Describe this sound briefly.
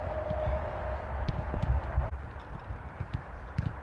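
Footballs being kicked on a grass pitch, short thuds at irregular intervals, under indistinct shouts and chatter of players and coaches.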